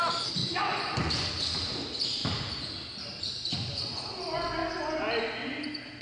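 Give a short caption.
Basketball game sounds in a large gym: a basketball bouncing on the court floor amid shouts and hand claps, with the echo of the hall.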